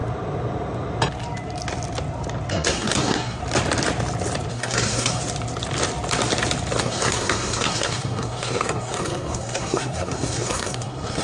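A plastic bag of bibigo water dumplings rustling and crinkling as the dumplings are tipped out, with many small clicks and knocks as they tumble against each other and drop into the pot. A steady low hum runs underneath.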